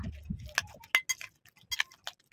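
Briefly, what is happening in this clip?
A hand mashing and mixing a potato, egg and chopped vegetable filling in a glass bowl: a long run of irregular sharp clicks and taps as fingers and a bangle knock against the glass.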